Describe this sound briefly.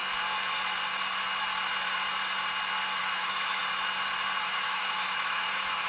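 Manual metal lathe running with a steady whine while turning a steel shaft.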